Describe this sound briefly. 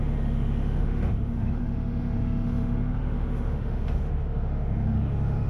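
Kubota KX040 mini excavator's diesel engine running steadily under working load with a steady hum, as the bucket teeth are dragged through the soil to grub out palmetto roots.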